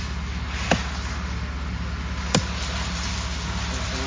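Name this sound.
pickaxe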